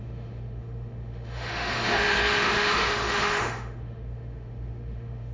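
Power-tool noise from construction work in a neighbouring townhouse, heard indoors: a loud hissing burst of about two seconds starting near one and a half seconds in, over a steady low hum.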